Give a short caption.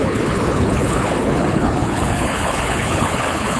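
Small waves breaking and washing up a flat sandy beach, with wind buffeting the microphone.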